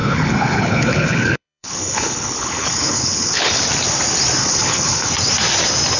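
Steady high-pitched insect drone from outdoor wildlife, with one sharp click about three seconds in. Before a brief dropout near the start, a thin rising call can be heard.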